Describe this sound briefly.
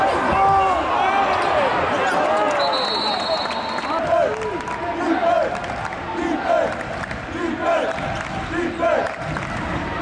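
Live basketball game sound on a hardwood court: many short sneaker squeaks, the ball bouncing, and players' voices calling out. There is little crowd noise.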